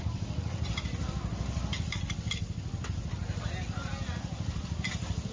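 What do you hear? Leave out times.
Metal spatula scraping and clacking against a large flat griddle while mussel omelettes fry and sizzle on it.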